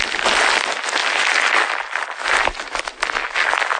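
Plastic bubble wrap crumpled and crinkled by hand right at the microphones: a dense crackling packed with sharp little snaps, easing off about halfway through, then picking up again near the end.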